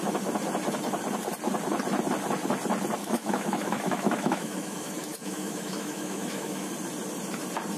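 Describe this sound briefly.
A steady hiss runs throughout. Over it come scattered clicks, knocks and scrapes as a spring-lever batter scoop works cupcake batter out of a metal pot.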